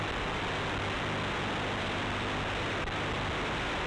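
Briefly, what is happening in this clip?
Loud, steady static-like hiss with low droning tones underneath, the audio of an Eachine E013 micro quadcopter's onboard FPV camera and video link in flight, its small motors and propellers droning under the hiss.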